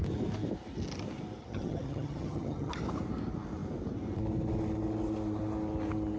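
A vehicle engine running under a low rumble. About four and a half seconds in, a steady engine hum comes up and holds.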